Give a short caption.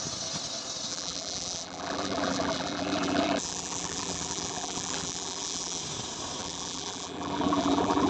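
Large circular saw bench ripping mahogany planks, the blade running continuously. Its sound changes to a lower-pitched ringing tone in several stretches, typical of the blade biting into the wood.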